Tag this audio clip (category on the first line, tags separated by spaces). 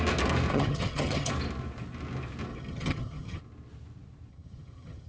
Soundscapes > Urban
resonance warehouse